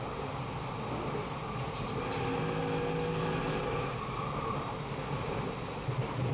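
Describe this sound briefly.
Kawasaki Nippon Sharyo C751B metro train heard from inside the carriage. Its traction motors give a strong robotic whine in several slowly rising tones as it picks up speed.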